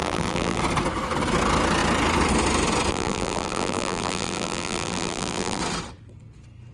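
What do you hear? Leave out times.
Reciprocating saw cutting through the sheet-metal roof of a Honda Civic, running steadily.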